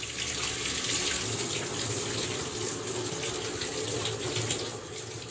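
Shower running, water spraying steadily as an even hiss; it comes in just after the start and stops abruptly about half a second before the end.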